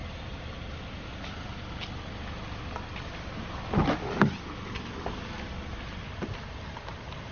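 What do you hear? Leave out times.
Toyota Corolla Altis sedan with its engine idling steadily, under a scattering of sharp knocks and clicks.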